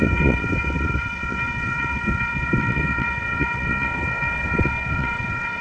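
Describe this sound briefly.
Level-crossing warning bell ringing rapidly and steadily as the crossing gates come down, with gusts of wind rumbling on the microphone.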